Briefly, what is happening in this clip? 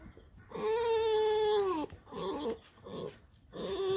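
Pet fox whining.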